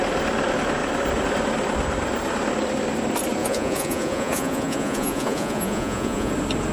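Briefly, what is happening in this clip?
Car driving, heard from inside the cabin: steady engine and road noise.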